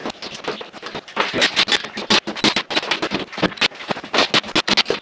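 Rapid, irregular clicks and clinks of small metal hardware (bolts, washers and nuts) being handled and fitted to a steel workbench frame.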